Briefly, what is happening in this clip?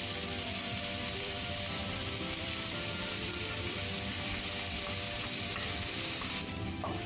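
Sausage, vegetables and rice sizzling in a hot frying pan as they are stir-fried, with sharp clicks of a spatula against the pan now and then.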